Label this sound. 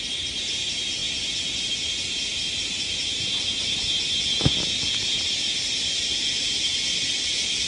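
insects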